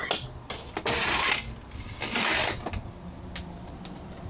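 Plastic dashboard ashtray drawer in a truck cab being worked by hand: a sharp click, two short sliding rasps, then a faint click.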